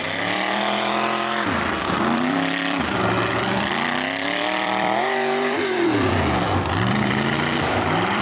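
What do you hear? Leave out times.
Lifted mud truck's engine revved hard over and over.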